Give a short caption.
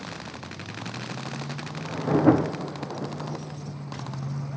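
Bursts of rapid automatic gunfire with single shots in between.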